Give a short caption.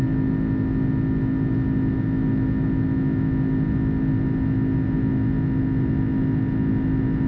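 Steady cabin drone of a jet airliner climbing after take-off, heard from a seat over the wing: the turbofan engines' constant hum with a strong low tone and a fainter high whine, over a rushing noise.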